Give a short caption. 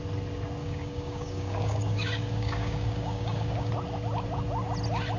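Bush ambience.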